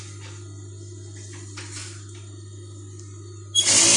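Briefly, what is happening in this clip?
JUKI industrial sewing machine: its motor hums steadily while the cloth is handled, with a few light clicks.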